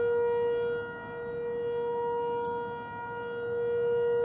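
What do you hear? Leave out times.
Federal Signal 508-128 rotating outdoor warning siren sounding a steady, unwavering Alert tone, swelling and fading as the horn turns toward and away.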